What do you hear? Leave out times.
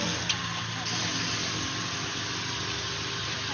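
An engine idling steadily, a low even hum with no revving.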